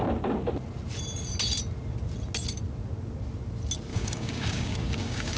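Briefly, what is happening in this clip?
Hollow ceramic bricks knocking and clattering as they are unloaded by hand from a truck, opening with a loud crash dying away.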